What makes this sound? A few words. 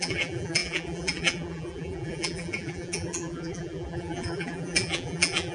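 spoon in glass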